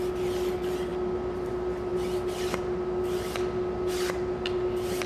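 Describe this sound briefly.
Compressed-air nozzle blowing concrete dust out of a freshly drilled anchor hole: repeated short hissing blasts of air, over a steady hum.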